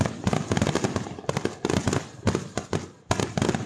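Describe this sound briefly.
Fireworks display: aerial shells bursting in rapid, near-continuous succession, a dense barrage of bangs.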